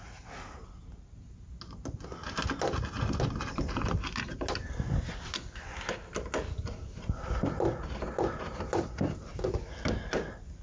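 Hand screwdriver driving small screws to fasten a sash lock onto a window sash: irregular small clicks and scrapes that start about one and a half seconds in.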